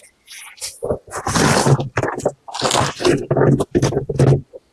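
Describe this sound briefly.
Packing being pulled out of a large cardboard box: rustling and crinkling of honeycomb kraft-paper wrap, plastic bags and bubble wrap, with cardboard flaps scraping. It comes in irregular bursts.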